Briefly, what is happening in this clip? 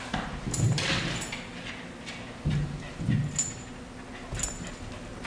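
A corgi rearing up and nosing along classroom desks.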